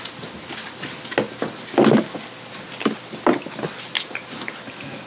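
A child chewing food, with a handful of separate sharp crunches; the loudest comes about two seconds in.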